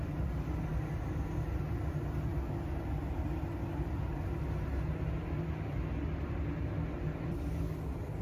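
Steady rushing air with a low hum from a car paint spray booth, its ventilation running while clearcoat is sprayed.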